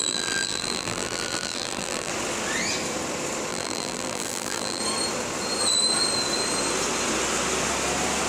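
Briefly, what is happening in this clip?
LG916 wheel loader's diesel engine running steadily as the machine scoops, dumps and pushes a load.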